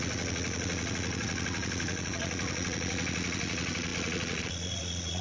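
An engine running steadily at idle, a fast even pulsing hum, with its sound shifting a little near the end.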